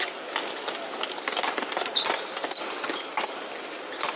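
Basketball game on a hard outdoor court: the ball bouncing as it is dribbled, players' footfalls, and a few short high sneaker squeaks partway through.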